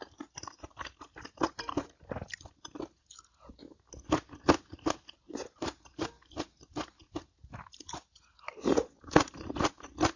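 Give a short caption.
A person chewing crunchy food close to the microphone: a dense run of crisp crunches and chewing clicks.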